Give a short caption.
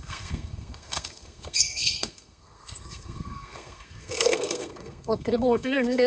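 Loose potting soil scooped and scraped by hand and with a plastic scoop on a hard floor: a run of irregular rustles and scrapes.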